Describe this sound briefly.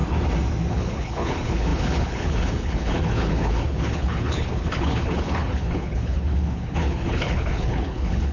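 Cabin noise of a Tosaden streetcar under way: a steady low rumble from the running gear, with scattered creaks and rattles from the car body and doors.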